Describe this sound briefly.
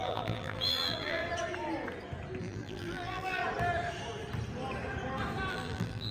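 Basketball bouncing on a hardwood gym floor.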